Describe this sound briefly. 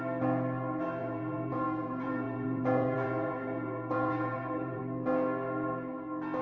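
Church tower bells, several ringing together in a full peal.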